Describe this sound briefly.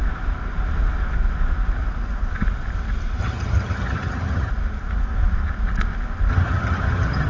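A wheeled dog-pulled rig rolling steadily over a dirt forest track, with a constant low rumble and wind on the microphone.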